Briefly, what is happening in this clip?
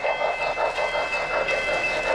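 O-gauge model passenger train rolling past on three-rail track.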